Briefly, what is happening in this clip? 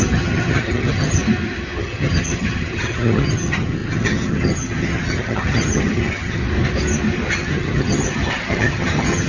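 A loaded coal train's freight cars roll past close by, with a heavy rumble of wheels on rail and a regular clicking.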